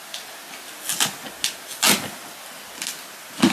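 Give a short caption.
Hard plastic parts of a Tommee Tippee electric baby-bottle sterilizer clicking and knocking as they are handled and opened: a few separate clicks.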